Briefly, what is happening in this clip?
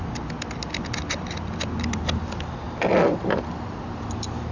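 Small sharp metal clicks and clinks of skateboard truck parts (bushing, cup washer and kingpin nut) being handled and fitted back onto the kingpin, over a steady low rumble.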